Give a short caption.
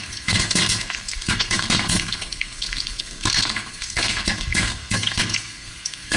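Corn cobs roasting on live charcoal fanned by hand.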